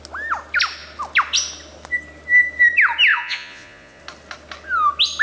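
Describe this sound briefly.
Male superb lyrebird singing during his tail-fanned courtship display: a fast, varied run of loud whistles and sweeping notes, some rising and many falling, in short phrases with brief gaps between them.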